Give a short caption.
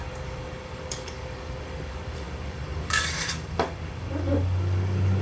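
Stainless steel chopsticks and spoon clinking and rattling against an empty stainless steel bowl: a few light clicks.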